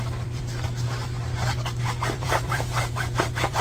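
Fingers rubbing the puffy nylon upper of a slide sandal, which rustles faintly like raincoat fabric. The rustle comes in quick repeated strokes that begin about one and a half seconds in and grow louder toward the end.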